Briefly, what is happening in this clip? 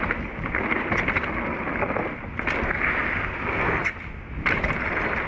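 Wind rushing over the camera microphone and mountain-bike tyres rolling fast over a dirt trail and wooden berm, a steady rushing noise that dips briefly several times.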